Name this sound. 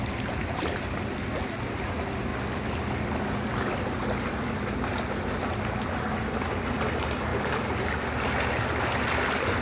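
water splashing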